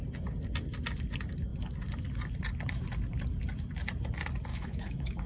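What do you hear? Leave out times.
Cat eating wet food at close range: a quick, irregular run of small wet chewing and smacking clicks.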